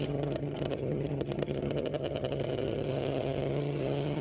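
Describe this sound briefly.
Sport quad's engine heard from a camera on its own handlebars, running hard across sand, its pitch rising and falling continuously as the rider works the throttle.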